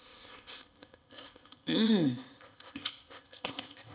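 Close-miked chewing of shrimp, sausage and cabbage stir fry: wet mouth clicks and smacks. About two seconds in comes a short hum that rises and falls in pitch, the loudest sound here.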